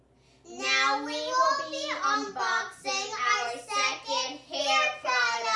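A young girl's voice singing short, pitched phrases, starting about half a second in and ending on a long falling note.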